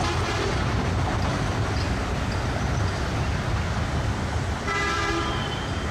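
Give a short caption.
Container freight train's wagons rumbling steadily over the rails as the train runs away.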